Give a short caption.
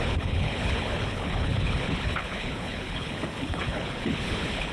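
Waves rushing and breaking along the hull of a sailboat under sail, with wind buffeting the microphone: a steady hiss with gusty low rumbles.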